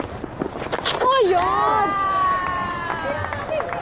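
A cricket bat strikes the ball with a sharp knock about a second in. A long, drawn-out vocal exclamation with slowly falling pitch follows, and another voice starts near the end.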